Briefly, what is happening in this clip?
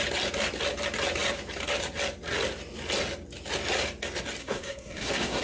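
A stick stirring and scraping wet cement mix in a plastic cup.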